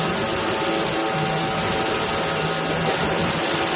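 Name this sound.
pressure washer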